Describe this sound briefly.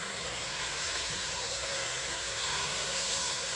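FPV racing quadcopter's four Five33 Champion Edition 2207 2070kv brushless motors whining as it flies.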